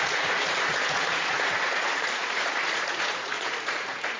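Crowd applauding, many hands clapping at once, dying away towards the end.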